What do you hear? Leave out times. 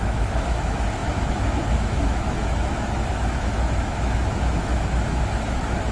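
Fountain jets splashing steadily into the basin, an even rushing of water.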